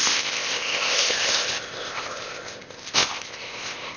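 Crinkling rustle of packaging being handled, loudest for the first couple of seconds and then fading, with a single sharp tap a little after three seconds in.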